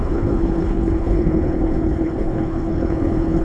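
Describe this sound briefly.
Dual-sport motorcycle engine running at a steady cruising speed, heard from the rider's own bike, with wind rushing over the microphone.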